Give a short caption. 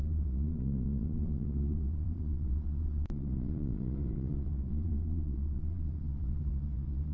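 Ford Mustang GT's V8 engine and exhaust running at a steady cruise, a low drone with road noise, heard from the dashboard.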